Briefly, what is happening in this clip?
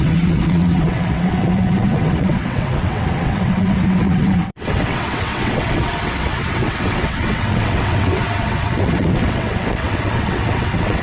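A boat engine runs steadily with a constant low drone, under the rush of wind and water.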